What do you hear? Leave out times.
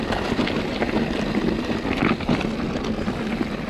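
Mountain bike on a rough, rocky trail: tyres rumbling over stones and the bike rattling steadily.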